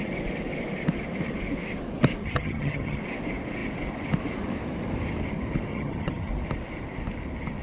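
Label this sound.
wind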